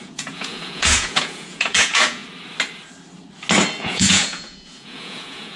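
Sharp metal clicks and clacks, about six of them spread irregularly, from a hand lever tube bender and copper line-set tubing knocking together as the tube is bent and the bender handled.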